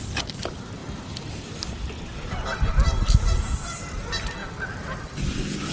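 Goose honking, a quick run of calls in the middle lasting about two seconds, with low rumbling on the microphone at the same time.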